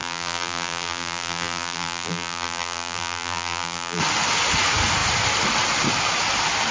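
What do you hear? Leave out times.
Meat sizzling steadily in a metal kazan.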